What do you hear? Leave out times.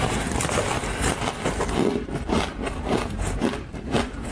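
Close-up crunching and chewing of fluffy, dry shaved ice, bite after bite.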